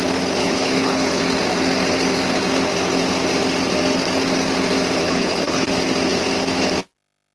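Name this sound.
hum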